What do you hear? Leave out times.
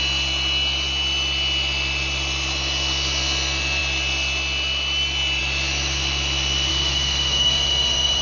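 Rupes LHR 21 long-throw random orbital polisher running steadily with a wool pad and compound on a painted boat hull: a constant motor drone with a steady high whine over it.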